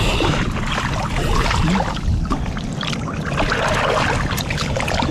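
Water sloshing and splashing around a person wading chest-deep, with irregular small splashes and drips as hands dip in and out of the water.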